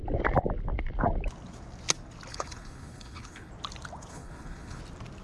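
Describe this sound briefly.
Water splashing and sloshing around a camera held at the waterline as a hooked bass is brought up at the surface, with a heavy low rumble on the microphone.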